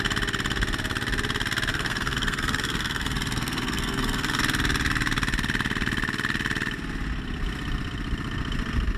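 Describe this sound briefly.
Kubota walking tractor's single-cylinder diesel engine running under heavy load as it drags a loaded trailer through deep mud, its pitch slowly rising and falling.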